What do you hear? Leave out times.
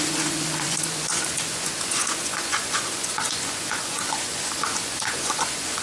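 Small, irregular ticks and clicks from a plastic cup and a stainless-steel saucepan of milk as ingredients are tipped into the pan.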